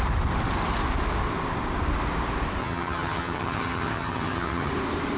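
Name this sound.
engine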